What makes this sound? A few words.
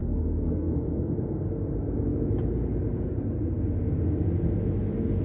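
truck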